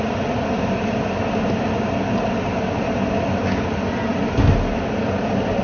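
A steady machine hum with no change in pitch, and one short, dull thump about three-quarters of the way through.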